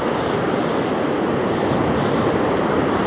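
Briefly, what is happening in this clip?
Small waves breaking and washing up a sandy beach, a steady rushing surf, with wind on the microphone.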